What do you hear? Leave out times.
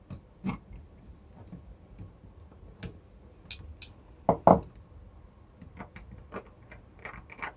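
Irregular clicks and taps of a small screwdriver working the screw terminals of a plastic two-way light switch while wires are fitted into it.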